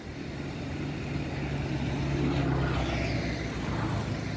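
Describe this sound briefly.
Road traffic passing close by: several vehicles drive past one after another, each swelling and fading.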